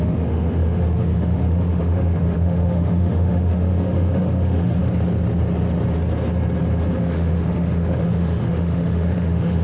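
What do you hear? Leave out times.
A towboat's twin outboard engines running hard under load, a steady drone with churning prop wash, as they strain on a towline to pull a grounded boat free.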